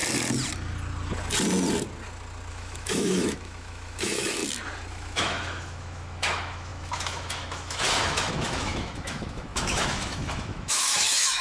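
Milwaukee cordless impact driver hammering in short repeated runs, driving screws into OSB sheathing, over a steady engine hum from the idling forklift.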